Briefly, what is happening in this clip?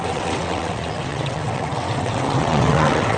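Small waves lapping and splashing against shoreline rocks, with wind buffeting the microphone.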